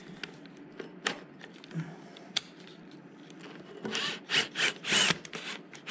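Cordless screwdriver working the screws of the airbox cover on a Kawasaki ZX-10R, running in several short whirring bursts from about four seconds in. Scattered small clicks and knocks of tool handling come before.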